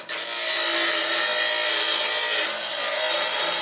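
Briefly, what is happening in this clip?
Bench grinder wheel grinding the edge of a small steel sheet-metal strip: a loud, steady grinding with a whine.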